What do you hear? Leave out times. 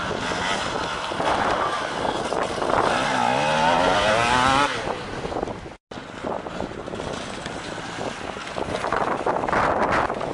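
Enduro dirt bikes riding past one after another, their engines revving up and down as they work through the course.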